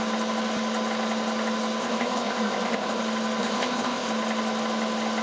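Bridgeport-style vertical milling machine running with a steady, even hum as a 5 mm carbide end mill is eased slowly into a sheared steel bolt.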